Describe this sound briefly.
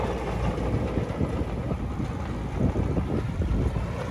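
Heavy diesel earthmoving machinery running with a rattling, scraping clatter.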